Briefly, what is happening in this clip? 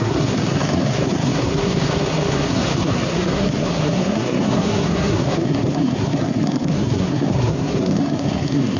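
Small motorcycle engine running steadily as the bike is ridden along a road, with road noise.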